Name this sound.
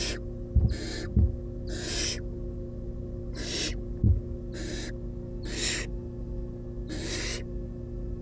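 barn owl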